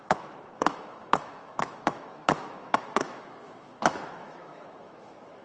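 Drill team beating out an uneven rhythm of about a dozen sharp smacks, each with a short echo from the hall, stopping about four seconds in.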